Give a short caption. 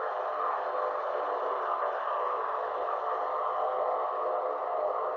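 A steady droning hum made of several held pitches, even in level throughout, with no deep bass.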